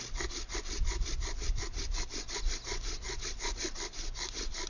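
Bow-drill fire-lighting: a wooden spindle spun by a bow against a wooden hearth board, giving a fast, steady back-and-forth rasping of wood on wood. The friction is grinding dark dust into the notch, which is just building into an ember.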